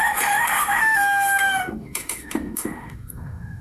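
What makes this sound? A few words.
rooster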